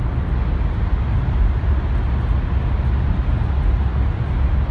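Steady road noise of a moving car heard from inside the cabin: a deep, even drone of tyres and engine with a fainter hiss above it, driving through a road tunnel.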